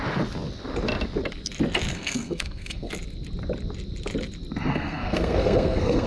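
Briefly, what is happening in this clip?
Water lapping against a kayak's hull with wind on the microphone, a steady low rumble and hiss broken by scattered small clicks and knocks.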